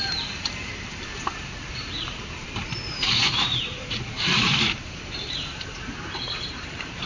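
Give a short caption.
Small birds chirping and calling, with short high notes that swoop down in pitch.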